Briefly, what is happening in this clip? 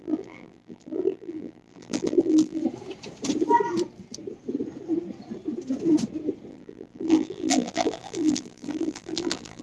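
Domestic pigeons cooing continually, several voices overlapping, with scattered sharp clicks and rustles.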